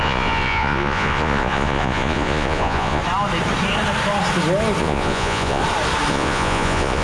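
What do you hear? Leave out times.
Steady wind rushing over the microphone of a camera mounted on a road racing bike moving at about 22 to 25 mph.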